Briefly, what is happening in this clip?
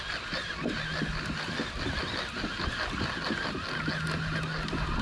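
A flock of birds calling over open water.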